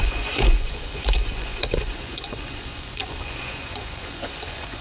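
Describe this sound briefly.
Handling noise from a video camera being moved and set in place.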